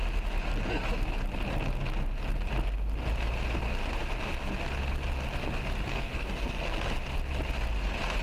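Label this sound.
rain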